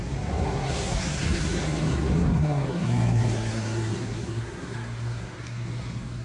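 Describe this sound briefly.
Traffic passing on a wet road: tyres hissing as cars go by. A heavier vehicle's engine hum builds.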